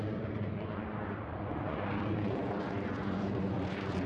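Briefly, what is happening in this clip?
Sukhoi Su-35S fighter jet flying past with its twin afterburning turbofans giving a loud, steady jet roar. As it passes.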